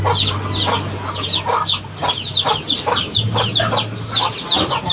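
Chickens clucking, with a rapid run of high, falling chirps. A low hum sounds underneath, stops about two seconds in and returns briefly.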